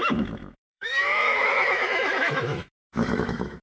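Horse neighing: one long whinny of about two seconds, with a short sound before it and another after it.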